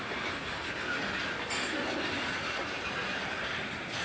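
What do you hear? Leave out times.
Diesel freight locomotives working under load to bring a heavy, loaded grain train up to speed, with the rolling noise of the train on the rails. The sound is a steady, even noise with no horn.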